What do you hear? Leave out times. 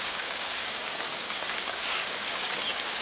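Tropical rainforest ambience.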